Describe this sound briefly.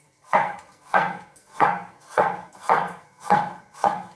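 Cleaver chopping food on a plastic cutting board.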